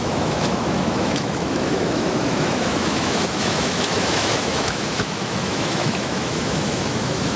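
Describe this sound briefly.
Shallow water rushing and foaming over rocks close to the microphone.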